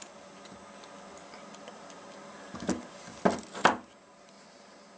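Handling noise from fingers working the wire legs of small red LEDs against a plastic mount: a few faint clicks, then three short, louder knocks close together about three seconds in.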